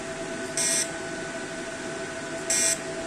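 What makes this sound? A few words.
medical laser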